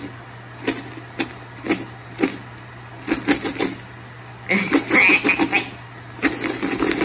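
Small monogram backpack being handled and shaken, with irregular clicks and light metallic jingles from its hardware and contents.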